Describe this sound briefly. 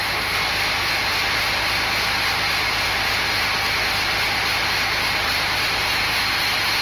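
A log band saw running and cutting lengthwise through a large log, a loud, steady machine noise.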